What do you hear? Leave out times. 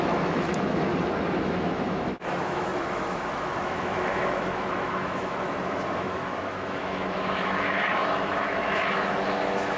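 Low-flying military helicopters overhead.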